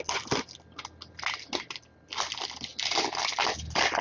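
Foil wrappers of Score football card packs crinkling and crackling as they are handled and opened, a string of short crackles that grows denser near the end.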